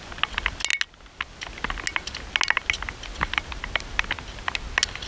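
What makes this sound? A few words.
footsteps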